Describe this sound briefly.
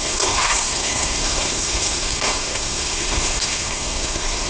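Diced boiled potatoes frying in oil in a nonstick pan, a steady sizzle, while a steel spatula stirs and tosses them.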